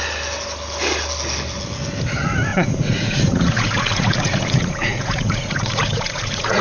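Shallow river water sloshing and splashing as two men wade with a large wels catfish and heave it about in the water. A short honk-like call comes about three seconds in.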